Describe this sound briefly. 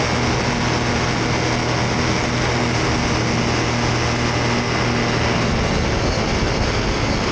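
Paramotor engine and propeller running steadily in flight, a constant drone with wind rushing over the microphone.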